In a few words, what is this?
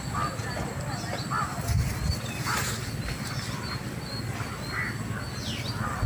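bird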